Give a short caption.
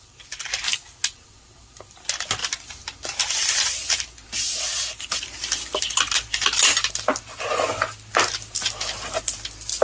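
Paper handled on a cutting mat: sheets rustling, sliding and being rubbed down, with scattered light taps and clicks, as a glued paper strip is lined up and pressed flat with a bone folder.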